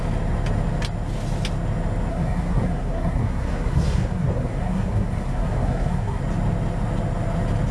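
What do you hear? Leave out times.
Semi truck's diesel engine running at low speed with a steady low drone, heard from inside the cab as the truck pulls out slowly.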